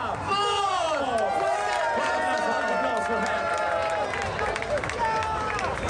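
A man and a woman singing live into microphones, ending on a long held note, with a crowd cheering over them.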